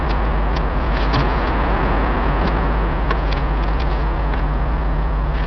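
Glowing charcoal in a small tabletop grill giving a steady faint hiss, with scattered small ticks and crackles.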